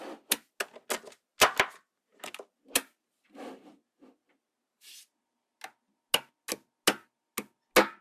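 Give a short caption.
Small neodymium magnetic balls snapping together with sharp clicks, with short rattling, scraping clusters between them as sheets of balls are pressed into a block.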